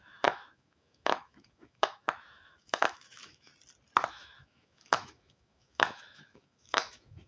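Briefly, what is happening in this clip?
Large square silicone push-pop fidget toy having its bubbles pressed in one by one with the fingers.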